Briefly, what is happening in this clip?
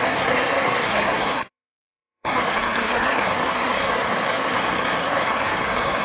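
Diesel engine of a Peterbilt tractor-trailer running steadily.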